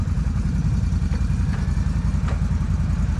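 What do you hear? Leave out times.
ATV engine running steadily close to the microphone, with even firing pulses.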